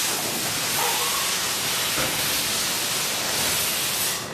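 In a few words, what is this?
hiss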